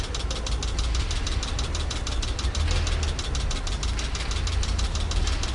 berlin: sanderstraße - the city, the country & me: broken lamp
flickering light of a broken lamp
the city, the country & me: february 27, 2014
Berlin, Germany, 27 February 2014